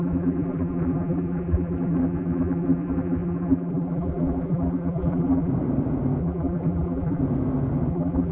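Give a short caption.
Steady in-flight cabin noise of a Boeing 737 MAX 8 heard from inside the cabin: the even rush of its CFM LEAP-1B engines and airflow, with a constant low drone underneath.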